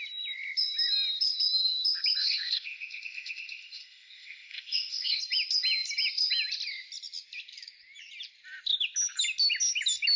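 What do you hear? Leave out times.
Small songbirds chirping and twittering, many short calls and rapid trills overlapping, coming and going in waves.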